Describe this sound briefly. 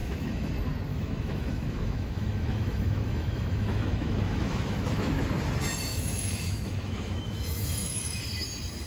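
Double-stack intermodal freight train's container cars rolling past: a steady, loud rumble of steel wheels on rail, with thin high wheel squeals coming and going.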